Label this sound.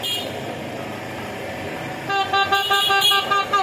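horn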